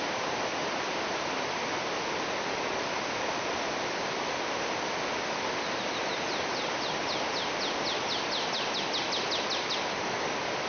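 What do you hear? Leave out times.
Steady rushing of river rapids, white water pouring over rocks into a pool.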